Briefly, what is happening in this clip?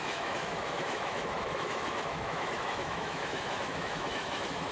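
Indian Railways WAG-7 electric locomotive sounding its air horn.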